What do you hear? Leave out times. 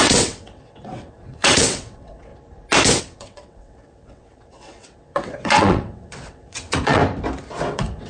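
Pneumatic brad nailer driving nails into a glued plywood joint.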